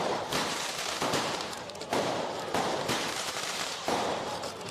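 Small aerial fireworks going off in a rapid series: about six or seven sharp bangs, roughly one every half second to second, each followed by a short crackling hiss as the shells burst into glittering sparks.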